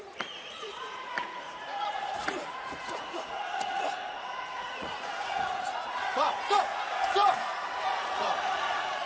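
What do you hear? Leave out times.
Boxing bout heard from ringside: repeated sharp thuds of punches landing and boxers' feet on the canvas, over indistinct voices calling out from the corners and crowd.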